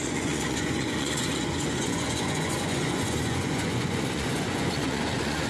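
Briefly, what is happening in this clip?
Kubota tracked rice combine harvester's diesel engine running steadily while it cuts rice, with the machine's drive and threshing noise.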